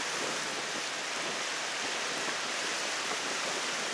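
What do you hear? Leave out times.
Steady rush of water from boats moving through calm sea water.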